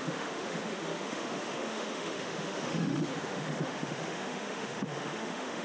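Shallow, rocky trout stream rushing over stones in a riffle, a steady wash of water. A brief louder thump comes about two and a half seconds in, and a faint click later.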